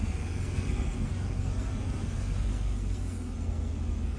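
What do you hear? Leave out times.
Cabin noise inside a Toyota Hilux driving slowly through town: a steady low engine and road rumble.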